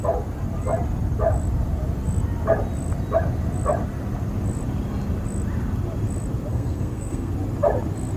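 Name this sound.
dog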